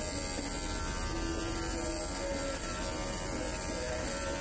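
Corded electric hair clipper buzzing steadily as it cuts hair.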